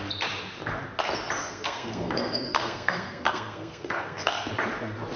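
Table tennis rally: the ball clicking sharply off the bats and the table, about two to three hits a second.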